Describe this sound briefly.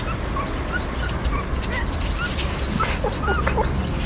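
Three-week-old Belgian Shepherd puppies whimpering and yipping in short, scattered high squeaks.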